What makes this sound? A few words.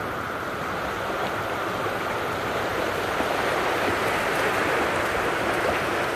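surf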